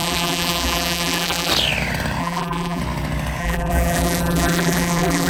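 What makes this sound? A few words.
string trimmer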